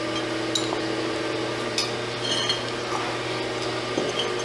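A few sharp metallic clinks and knocks as cast-metal pottery wheel parts are handled and set down, with a clay brick among them, over a steady background hum.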